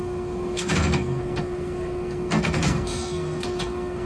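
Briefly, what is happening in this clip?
Hankai Tramway Type 701 tram heard from on board, standing still with a steady hum and one constant tone from its equipment.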